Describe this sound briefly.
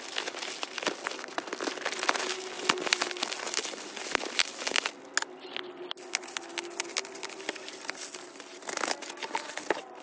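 Plastic shipping wrap crinkling and tearing as a parcel is unwrapped by hand.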